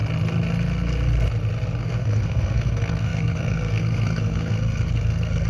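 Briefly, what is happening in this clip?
Small twin-cylinder Stirling engine model running steadily, heated by an alcohol burner, its flywheel spinning a small DC motor used as a generator.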